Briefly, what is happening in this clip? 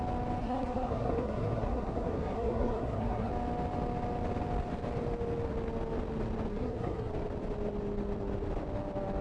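Suzuki GSX-R 750's inline-four engine running at highway cruise under a heavy rush of wind.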